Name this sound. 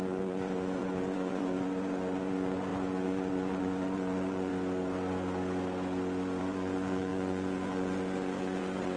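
airboat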